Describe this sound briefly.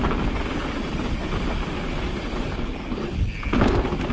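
Mountain bike riding down a dirt trail: wind rushing over the microphone and the tyres and bike rattling over the rough ground.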